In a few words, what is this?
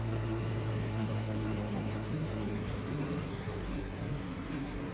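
outboard motor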